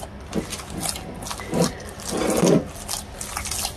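Hands kneading a wet, sticky vital wheat gluten dough in a glass bowl: soft, irregular squelches and sticky slaps, with a louder squelch about two-thirds of the way through.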